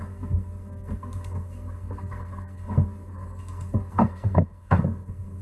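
Steady low electrical hum in the recording, with a few short dull knocks about three seconds in and again between four and five seconds in.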